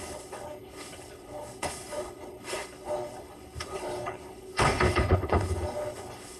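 Laundry being handled at a front-loading washer and dryer: small clicks and knocks of clothes and fittings, then a sudden loud bang about four and a half seconds in that rattles on for about a second.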